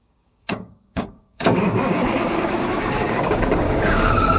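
Old semi-truck's diesel engine cranking over on the starter after running out of fuel, with air drawn into the fuel system and no primer to bleed it. Two clicks come first, then the steady cranking, with a high squeal rising near the end.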